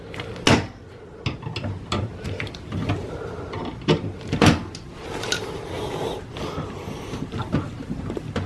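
Pliers and metal parts clicking and knocking inside a Dell Precision T5500 workstation case while a stuck motherboard screw is worked loose. There are scattered sharp clicks, the loudest about half a second in and another near the middle, and a quick run of clicks near the end.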